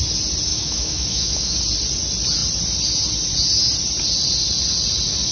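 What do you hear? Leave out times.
A chorus of cicadas buzzing in the trees: a steady high-pitched drone, with a low rumble beneath.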